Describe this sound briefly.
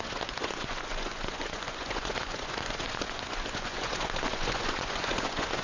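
Heavy rain falling steadily on a surface, a dense hiss of many drops.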